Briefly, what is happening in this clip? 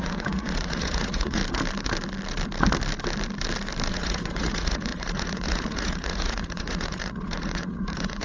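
A bicycle riding over a grassy path.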